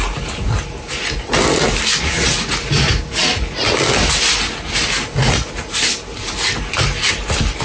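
A deck of Impossible playing cards being shuffled on a cloth close-up mat: short rustles of the cards riffling and sliding, with light taps as the halves are cut and squared, the loudest about one and a half and three and a half seconds in.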